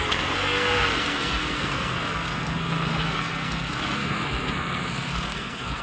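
Steady sizzling of takoyaki frying in a gas-fired takoyaki pan, mixed with a motor vehicle engine running that grows louder about halfway through.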